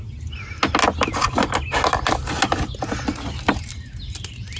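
Loose items in a glove box clattering and clicking as a hand rummages through them and lifts out a rail of metal sockets. The sharp clicks and knocks begin about a second in and die away just before four seconds.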